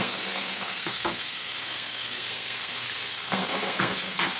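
Pounded rib steaks sizzling as they sear on one side in a frying pan: a steady hiss, with a few light clicks and scrapes as the pan is handled.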